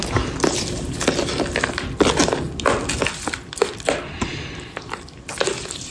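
White plastic spoon stirring a couscous mix freshly wetted with boiled water in a white bowl: faint, irregular scraping and clicking of spoon against grains and bowl.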